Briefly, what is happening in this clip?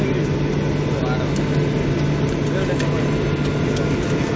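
Steady cabin noise of a jet airliner taxiing after landing: engines running with a steady low hum and rushing noise, with indistinct passenger chatter underneath.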